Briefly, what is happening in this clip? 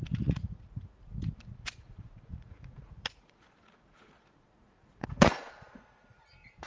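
Handgun shots.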